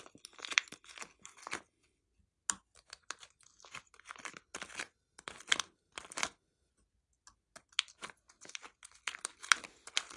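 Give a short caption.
Thin clear plastic tray crackling and clicking as fingers squeeze and peel soft clay out of its cells. Irregular clusters of sharp crackles with short pauses between them.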